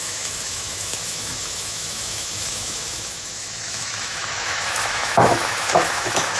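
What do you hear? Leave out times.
Diced bell peppers frying in oil in a pan, a steady sizzle.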